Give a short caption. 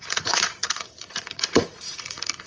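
Packaging being torn open and crumpled by hand as a small item is unwrapped.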